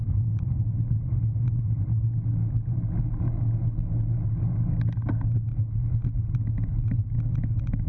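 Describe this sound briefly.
Cyclocross bike ridden over rough dirt and grass, heard through a camera mounted on the bike: a steady loud low rumble with constant rattling clicks from the bike and mount over the bumpy ground.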